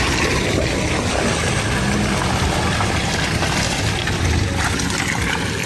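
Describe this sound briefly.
Water splashing and sloshing as an off-road vehicle works through a muddy water hole.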